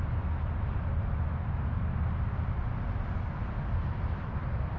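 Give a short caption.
Steady low rumble of wind on the microphone.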